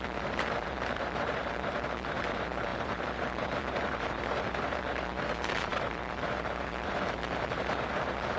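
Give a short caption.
Steady ride noise from an e-bike under way: a continuous rush of wind and tyre noise over a low hum.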